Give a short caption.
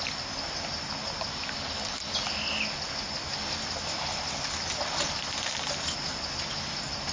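Forest ambience.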